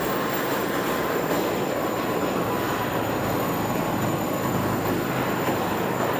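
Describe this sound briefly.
Four model jet turbines (JetsMunt 166) of a large RC Airbus A380 running with a steady rushing noise and high whine.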